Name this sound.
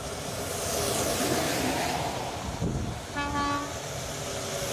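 lorry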